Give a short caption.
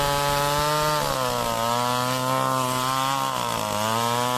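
Stihl chainsaw ripping a log lengthwise.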